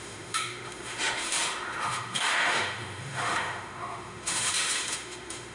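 Cotton quilt fabric being gathered and rustled by hand against a table, with scattered light knocks and clicks; the loudest is a brief rustle about two and a half seconds in.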